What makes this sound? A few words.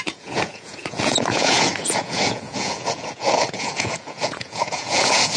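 handling noise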